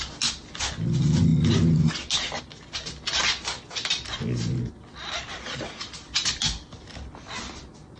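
A large dog growling low, once for about a second early on and again briefly in the middle, with scattered light clicks around it.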